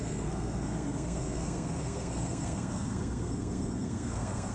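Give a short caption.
Helicopter running steadily close by: a continuous loud rotor and engine sound whose pitch wavers slowly.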